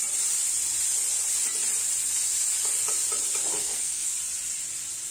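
Finely chopped onion sizzling in hot oil in a steel kadai while a metal spatula stirs it, with a few light scrapes of the spatula a little past halfway.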